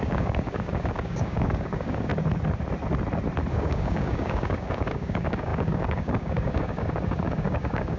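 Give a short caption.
Polaris RZR 1000 side-by-side's twin-cylinder engine running steadily under way, heard from the cab with wind and bumpy road noise over the first two-thirds. Later the noise thins and the engine note falls and rises again.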